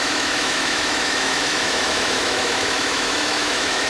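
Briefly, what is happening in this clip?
Makita 18V X2 LXT (36V) brushless cordless reciprocating saw running steadily, its blade sawing through a pressure-treated 4x6 lumber post.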